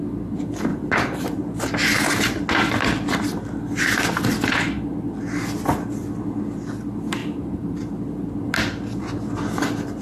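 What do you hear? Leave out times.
Paper pages of a thick illustrated children's Bible being turned by hand, in bursts of rustling and page flicks with pauses between, over a faint steady hum.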